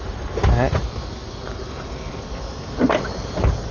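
Rear seatbacks of a Mercedes-Benz GLC 250 SUV being folded down flat into the cargo area, with two sharp thumps as they drop, one about half a second in and one near the end.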